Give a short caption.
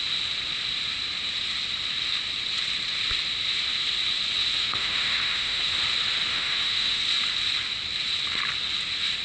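Rushing whitewater and water splashing around a kayak running a rapid, picked up by a camera on the boat, so the sound is thin and hissy with no low end.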